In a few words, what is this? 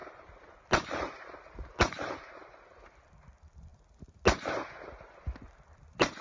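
rifle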